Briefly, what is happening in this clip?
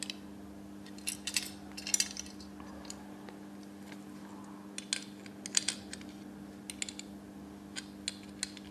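Hand tool turning metal screws in a monitor arm's metal bracket: irregular sharp clinks, often in quick clusters, over a steady low hum.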